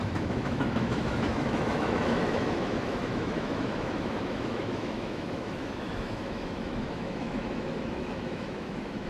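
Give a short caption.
Freight train rolling past, a continuous rumble of wheels and cars on the rails that grows louder and softer a few times.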